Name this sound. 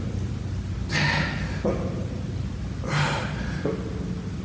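breathing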